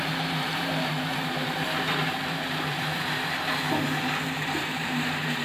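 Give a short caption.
Old road roller's diesel engine running steadily as the machine rolls over loose stone aggregate, with a constant crunching noise from the stones under its steel rolls.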